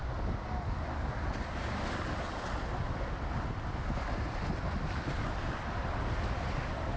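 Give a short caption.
Small sea waves breaking and washing up a sandy beach, a steady surf with wind rumbling on the microphone.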